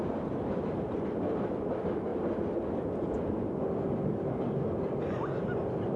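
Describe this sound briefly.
Underground train carriage running, heard from inside: a steady rumble with a constant tone through it.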